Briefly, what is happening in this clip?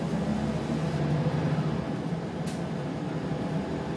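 Scania single-deck bus engine heard from inside the passenger saloon.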